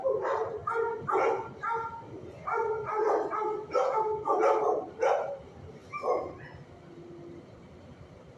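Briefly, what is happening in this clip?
Dog barking over and over in quick runs.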